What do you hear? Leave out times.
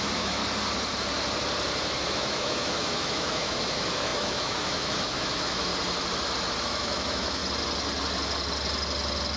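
Caterpillar C7 inline-six diesel engine running steadily at idle on a test stand.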